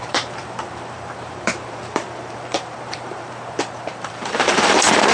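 Scattered single raindrops ticking sharply on greenhouse plastic sheeting, about one every second or less. Near the end a steady patter of rain on the sheeting rises in.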